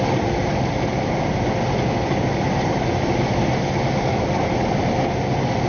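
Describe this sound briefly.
1977 Gleaner M2 combine running while harvesting soybeans: a steady engine drone mixed with the noise of its header and threshing machinery.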